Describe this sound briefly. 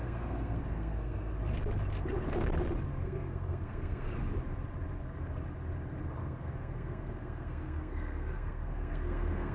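Western Star truck's Detroit diesel engine running under way, heard from inside the cab, loud and steady, its low note stepping up and down several times as the revs change.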